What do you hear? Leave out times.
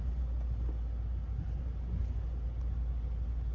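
Steady low rumble of a 30-seat coach's engine and running gear, heard from inside the cabin as the coach pulls away.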